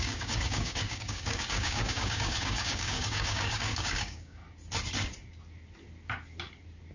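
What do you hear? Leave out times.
Cucumber being grated on a handheld metal grater: rapid rasping strokes in two runs.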